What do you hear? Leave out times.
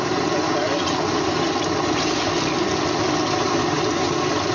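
Batter-coated green chillies (mirchi bajji) sizzling and bubbling steadily in a kadai of hot oil over a gas burner.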